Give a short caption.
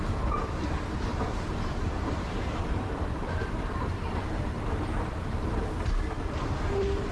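Escalator running: a steady low rumble with light scattered clicks from the moving steps, under faint voices of people around.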